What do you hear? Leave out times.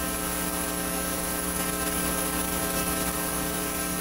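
Steady electrical hum with a layer of hiss, many fixed tones stacked evenly.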